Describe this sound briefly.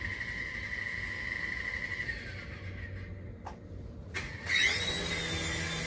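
Toy RC helicopter's small electric rotor motors whining.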